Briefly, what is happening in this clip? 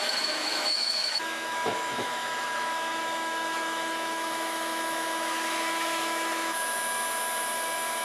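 Shop vacuum running steadily, sucking up drilling debris, with whistling tones in its airflow that change pitch a few times.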